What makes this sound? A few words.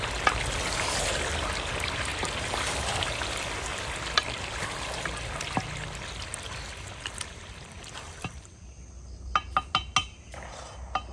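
pouring liquid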